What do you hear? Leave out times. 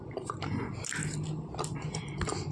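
Red slate pencil being chewed with the mouth closed: scattered crunches and crackles with soft squishy chewing, over a low steady hum.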